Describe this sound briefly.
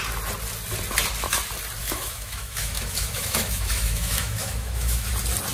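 Packaging wrap being handled and pulled off newly delivered furniture, with irregular crinkling, rustling and crackling throughout, over a faint low hum.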